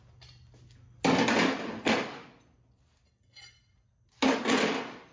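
Heavy steel mower-deck parts, the blades and spindle hubs of a 50-inch deck, clanking: two loud metal clangs about three seconds apart, each ringing out for about a second, with a smaller knock just after the first.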